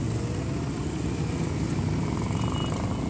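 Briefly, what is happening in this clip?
A stream of sportbikes riding past one after another, their engines running and revving, the pitch rising and falling as each bike goes by.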